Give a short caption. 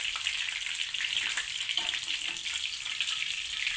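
Hot ghee sizzling and crackling steadily in a wok as batter-coated mutton chops deep-fry.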